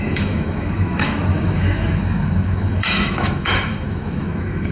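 Kitchenware being handled: a few light clicks, then two sharp knocks about three and three and a half seconds in, over a steady low hum.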